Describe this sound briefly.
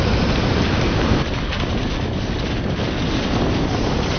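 Wind buffeting the microphone: a steady, loud, low rumble.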